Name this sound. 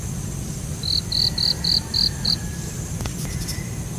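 insect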